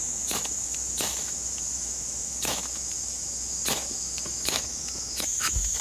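Ferro rod scraped with a metal striker to throw sparks into dry grass tinder: short sharp rasps about a second apart, coming quicker near the end. Under it, jungle insects keep up a steady high drone.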